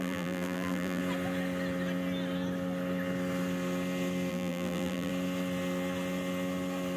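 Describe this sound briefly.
Outboard motor of an inflatable speedboat running steadily at cruising speed, a constant drone that holds one pitch throughout.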